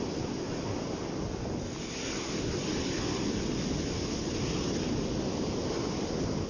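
Ocean surf breaking and washing up the beach, with wind buffeting the microphone. The wash swells louder from about two seconds in, then eases.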